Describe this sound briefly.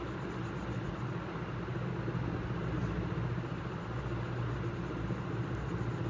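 Steady low rumble and hum of background noise, unchanging in level, with no distinct events.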